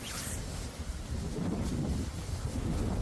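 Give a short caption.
Wind buffeting the microphone, a low rumble that grows louder.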